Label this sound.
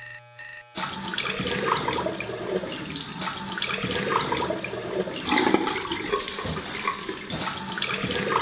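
water tap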